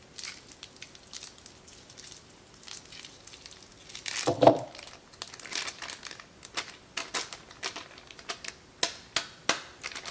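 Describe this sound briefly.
Plastic film wrapper of a ground-beef chub crinkling and rustling in the hands as the meat is squeezed out of it into a bowl.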